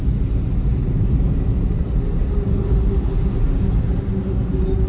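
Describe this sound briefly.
Steady low rumble of a car's engine and tyres heard from inside the cabin at highway speed.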